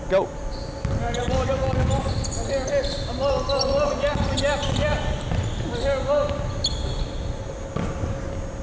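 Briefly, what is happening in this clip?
Basketball bouncing and thudding on a hardwood gym floor during live drill play, in an echoing hall.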